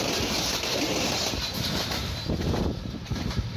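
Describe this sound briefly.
Diesel-hauled intercity passenger train passing close by: the locomotive and a long line of coaches run past with a loud, steady clatter of wheels on rails.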